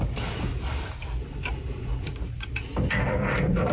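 Light scattered clicks and ticks of a brass drain valve being turned on its threads at a water heater's drain port and pliers being handled, growing busier about three seconds in, with a sharper click at the very end.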